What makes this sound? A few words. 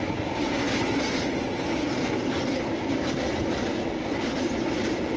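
freight train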